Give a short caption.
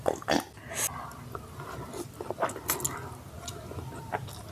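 Close-miked eating sounds: slurping instant noodles, chewing and wet lip smacks in irregular clicks.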